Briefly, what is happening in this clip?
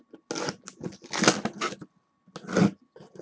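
A mailed package being torn open by hand: several rough tearing and rustling bursts.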